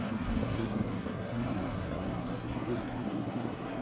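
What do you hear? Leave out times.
Engines of track-day cars running at speed.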